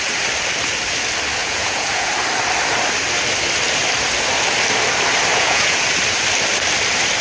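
Small waterfall cascading over rocks close to the microphone, a steady rush of falling and splashing water.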